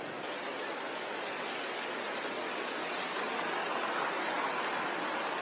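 Heavy rain pouring down on a street as a pickup truck drives past on the wet road, a steady hiss that grows a little louder about three and a half seconds in as the truck goes by.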